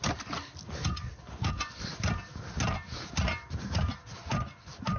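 Repeated blows of a long-handled hacking tool chopping into pond ice, about two to three strikes a second, each a sharp crack.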